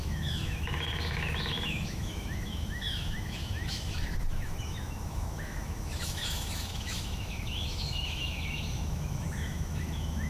Trail, Ouabache State Park, Bluffton, IN, USA - Sounds heard on a 15 minute walk on Trail 3, early morning, Ouabache State Park, Bluffton, IN 46714, USA
Sounds heard on a 15 minute walk on Trail 3, early morning, Ouabache State Park, Bluffton, IN. Recorded at an Arts in the Parks Soundscape workshop at Ouabache State Park, Bluffton, IN. Sponsored by the Indiana Arts Commission and the Indiana Department of Natural Resources.